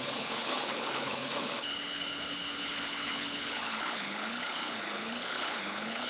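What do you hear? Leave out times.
Heavy industrial wood shredders chewing logs: an engine running under load while the rotor crushes and splinters the wood.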